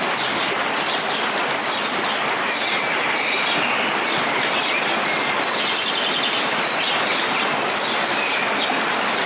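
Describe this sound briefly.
Nature ambience.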